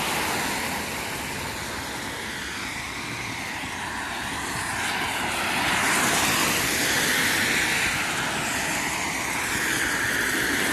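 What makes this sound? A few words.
car tyres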